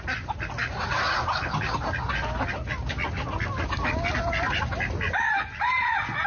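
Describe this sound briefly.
A backyard poultry flock just let out of its coop, calling and clucking busily.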